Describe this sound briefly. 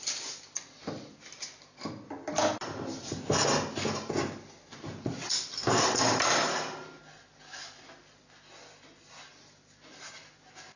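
Steel screw bar clamps being worked and taken off wooden boards: metal clamp parts clattering and wood knocking on wood, in several bursts.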